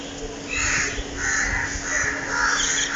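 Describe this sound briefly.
Crows cawing over and over among other birds calling, many calls overlapping.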